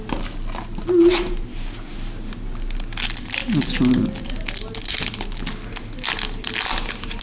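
Foil wrapper of a Yu-Gi-Oh booster pack being torn open and crinkled by hand: a run of sharp crackles and rips through the second half, loudest in three snaps near the end.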